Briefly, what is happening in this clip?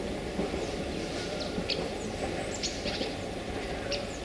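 Domestic turkeys calling softly.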